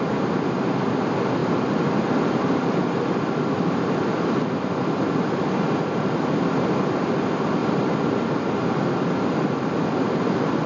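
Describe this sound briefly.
Steady cabin noise of a Cessna Citation Encore on final approach: rushing airflow and the hum of its twin turbofan engines, with a faint steady whine.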